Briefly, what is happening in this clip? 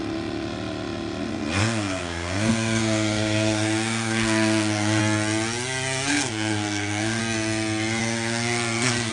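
A person imitating a chainsaw with their voice: a steady buzzing drone that sweeps up in pitch several times, like an engine revving.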